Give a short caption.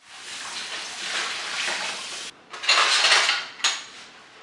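Dishes being washed by hand in a stainless steel kitchen sink.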